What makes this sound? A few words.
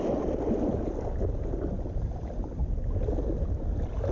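sea waves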